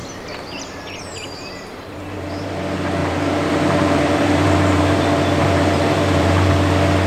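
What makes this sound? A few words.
diesel locomotive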